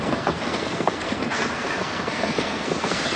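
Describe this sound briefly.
A steady, crackling rumble with no clear pitch, the kind heard from outdoor location sound.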